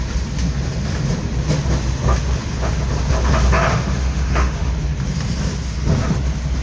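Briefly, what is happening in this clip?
Passenger train running along the track, heard from inside the carriage: a steady low rumble with scattered clicks and knocks.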